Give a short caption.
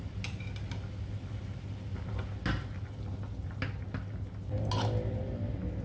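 A ladle stirring soup in a pot, knocking and clinking against the pot several times.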